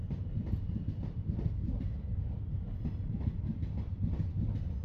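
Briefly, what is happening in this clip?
Blue ICF passenger coaches of an Indian Railways train rolling past at speed: a steady low rumble with the wheels clattering over rail joints.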